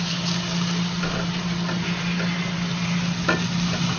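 Diced onions sizzling as they sauté in a pan, stirred with a silicone spatula that gives a few short scrapes and taps against the pan, over a steady low hum.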